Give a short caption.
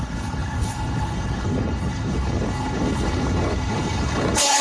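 Class 66 diesel freight locomotive approaching and passing with a container train, its EMD two-stroke engine and wheels rumbling throughout.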